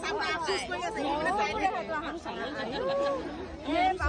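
A group of people chatting, several voices talking at once.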